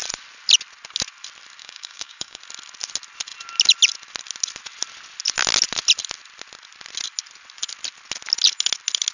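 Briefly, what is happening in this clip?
Scattered light clicks, taps and scratches of wooden chair parts being handled and fitted by hand.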